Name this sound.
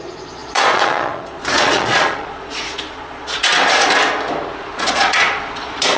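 hammer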